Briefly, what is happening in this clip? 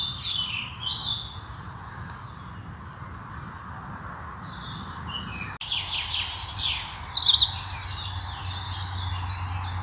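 Songbirds singing, with bursts of rapid chirps and trills broken by short lulls, over a faint steady hiss.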